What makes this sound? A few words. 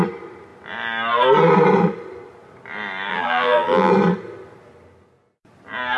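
animal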